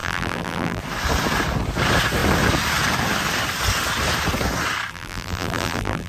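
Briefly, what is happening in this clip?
Wind rushing over the microphone: a loud, rumbling hiss that swells and drops unevenly.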